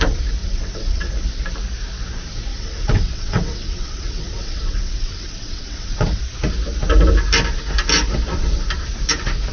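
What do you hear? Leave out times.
Small hardware handled and fitted by hand: scattered light clicks and taps as a screw, washer and locknut are set into a plastic shock cord guide on a slotted metal rail, over low bumps of handling.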